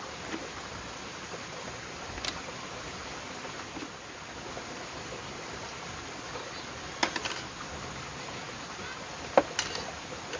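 A few light metallic clicks and clinks as thin metal tent pegs and cords are handled and set on a table, the clearest about seven and ten seconds in, over a steady quiet background hiss.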